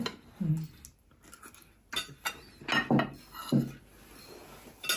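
Cutlery and serving spoons clinking against plates and dishes as food is served and eaten, in scattered irregular clinks.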